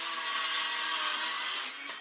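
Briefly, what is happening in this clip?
DeWalt 24-volt cordless circular saw with a 6.5-inch blade, powered through alligator clips from a Milwaukee M18 battery at about 20 volts. It spins up with a brief rising whine.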